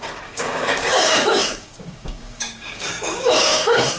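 Two loud bursts of a person's voice, each about a second long and about two seconds apart.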